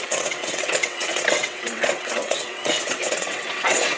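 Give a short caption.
Electric hand mixer running, its beaters clattering and clinking against a stainless steel mixing bowl as it beats cookie dough.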